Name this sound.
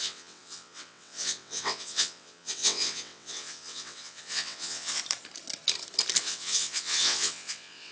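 crinkling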